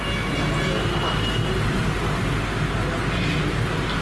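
Steady low hum and hiss of background noise from a video-conference audio feed played in a hall, with a faint voice briefly about three and a half seconds in.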